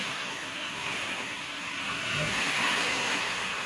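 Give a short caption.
Tata Punch's 1.2-litre three-cylinder petrol engine revved repeatedly with the accelerator pedal.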